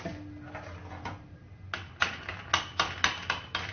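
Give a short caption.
Stainless-steel idiyappam press (sevanazhi) being closed: a few metal knocks as the lid goes on.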